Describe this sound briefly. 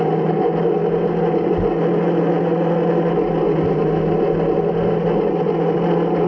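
Simulated engine sound from the sound module fitted to a Traxxas Slash 4x4 Ultimate RC truck, played through its speaker: a steady, bassy idle burble from the parked truck.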